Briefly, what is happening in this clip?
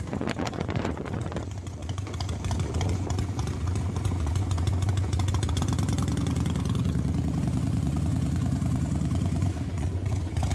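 Motorcycle engine running as it is ridden, heard from the pillion seat.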